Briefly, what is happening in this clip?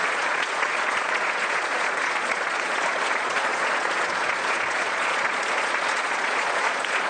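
Concert audience applauding steadily after a choral performance.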